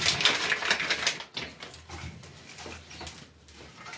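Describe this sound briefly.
Dry twigs and sticks rustling, snapping and crackling as a wood fire is kindled and fanned in a clay (mud) stove, with uneven rushes of noise and short sharp crackles.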